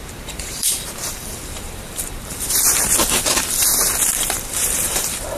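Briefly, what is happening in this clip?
Red-handled folding pruning saw.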